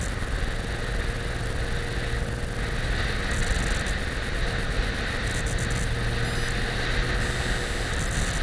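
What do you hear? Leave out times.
Yamaha XJ6 Diversion 600's inline-four engine running steadily at cruise, under a steady rush of wind and road noise.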